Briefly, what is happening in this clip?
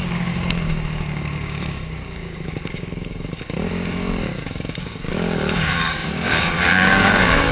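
Yamaha YZ250F four-stroke single-cylinder dirt bike engine, heard from the rider's helmet, revving up and down over and over as the throttle is opened and closed off-road.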